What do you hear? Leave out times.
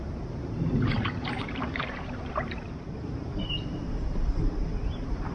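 Water splashing beside a kayak on a river in a few short bursts.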